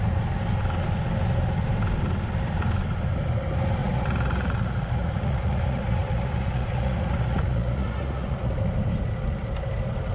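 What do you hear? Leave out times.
Motorbike riding along at steady speed: its engine running evenly, with road and wind noise.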